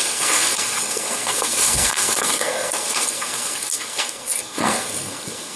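Scattered light clicks and taps in a small room, with a soft thump about four and a half seconds in.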